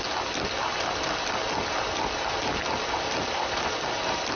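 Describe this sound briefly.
Dense, irregular crackling: a rapid patter of sharp clicks over a noisy hiss.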